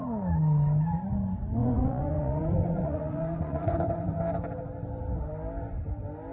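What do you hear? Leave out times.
Car engine revved hard while the car spins doughnuts, its pitch repeatedly falling and climbing, over the squeal and scrub of the rear tyres.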